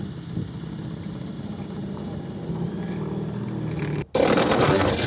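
Electric drill running with its bit boring a hole into the truck body, the motor's whine steady and slowly growing louder. About four seconds in, after an abrupt break, a much louder harsh rasping of the bit grinding against the hole begins.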